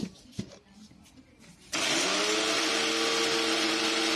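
A few clicks and knocks as the lid is fitted on a steel mixer-grinder jar. About two seconds in, the electric mixer grinder switches on: its motor whine rises briefly, then runs steady at high speed as it grinds chopped onions into a paste.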